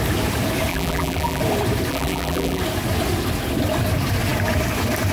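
Swimming-pool water ambience: a steady, even rushing noise with an uneven low rumble underneath and a faint steady hum, with no distinct splashes.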